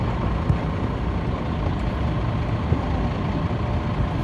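Outdoor background noise at a dirt football pitch: a steady low rumble and hiss with a faint steady hum, broken by one sharp thump about half a second in.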